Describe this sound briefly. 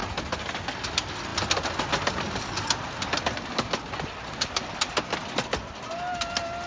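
A 15-inch-gauge steam locomotive hauling carriages runs past, with clicking and rattling from the wheels on the track that grows louder as it comes near.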